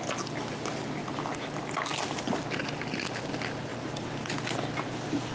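A dog biting and chewing food: scattered sharp crunches and mouth clicks, the loudest about two and three seconds in.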